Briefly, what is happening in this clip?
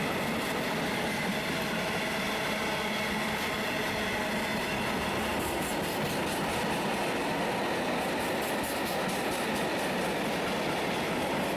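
Colas Rail Class 56 diesel locomotive.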